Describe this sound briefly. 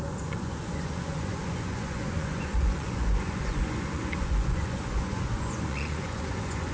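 Outdoor field ambience.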